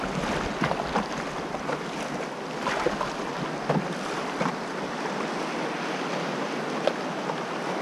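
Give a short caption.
River current rushing and rippling around a moving canoe, with occasional sharp knocks.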